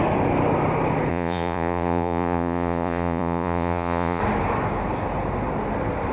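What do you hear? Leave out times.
Street traffic: motor vehicles running past.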